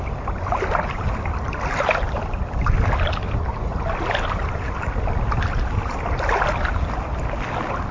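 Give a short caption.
Shallow stream running over rocks, with irregular splashes and gurgles over a steady low rumble.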